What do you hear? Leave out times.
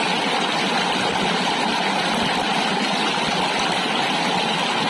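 Shallow rocky stream running over stones in small rapids: a steady, even rush of water.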